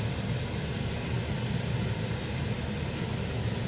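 Steady low rumble of a gas stove burner flame running on high under an upturned wok.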